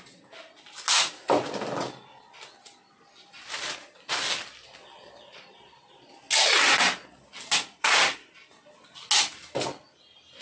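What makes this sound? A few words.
plastic bag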